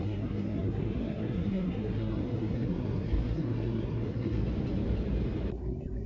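Motorhome driving at highway speed, heard from inside the cab: steady engine drone with road and wind noise. About five and a half seconds in, the higher hiss cuts away abruptly.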